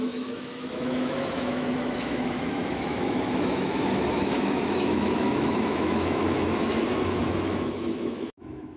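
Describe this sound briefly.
Berlin U-Bahn large-profile train pulling out of the station, its electric traction drive whining in rising tones as it speeds up over growing wheel-on-rail noise.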